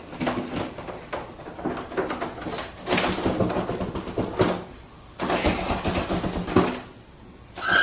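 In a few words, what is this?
foil balloon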